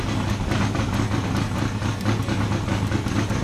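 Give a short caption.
Superboat-class offshore race boat's engines idling steadily.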